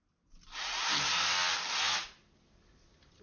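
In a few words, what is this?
power drill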